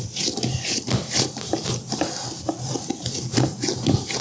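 Hands pressing and patting bread dough flat on a cutting board: soft, irregular pats and slaps, the loudest about a second in and again near the end.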